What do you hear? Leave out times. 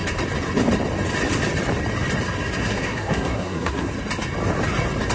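Railroad speeder running along narrow-gauge track, a steady rolling din with the steel wheels clicking over the rail joints.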